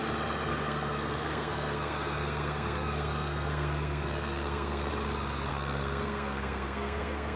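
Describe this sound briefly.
Kubota M6040SU tractor's diesel engine running steadily under load while its rotary tiller works through flooded paddy mud.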